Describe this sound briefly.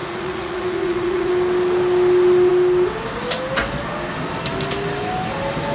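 Toyohashi Railway 780-series tram running and gathering speed.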